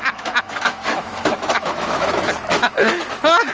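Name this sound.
pickup truck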